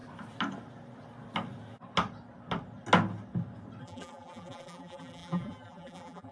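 Kitchen food preparation: irregular sharp knocks and clicks of utensils and containers being handled on a counter, the loudest about two and three seconds in, over a low steady hum.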